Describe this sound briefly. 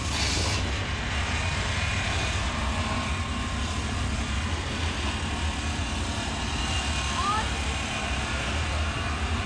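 Steady low rumble of race-car engines in a dirt-track pit area, with indistinct voices mixed in.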